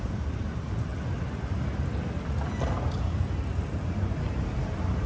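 Steady low rumbling outdoor background noise, with a few faint clicks about two and a half seconds in.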